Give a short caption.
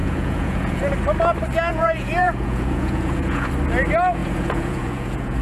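Jeep Wrangler Willys crawling slowly over rough, overgrown ground, its engine running at low revs with a steady low hum.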